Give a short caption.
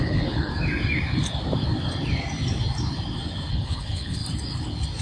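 Outdoor insect chorus: a steady high buzz of insects such as crickets over a low rumble.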